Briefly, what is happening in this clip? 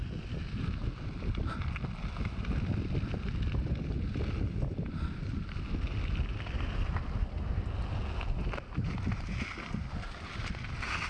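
Mountain bike running fast down a loose gravel trail: steady wind buffeting on the action camera's microphone over the crunch of knobby tyres on gravel, with scattered small knocks and rattles from the bike.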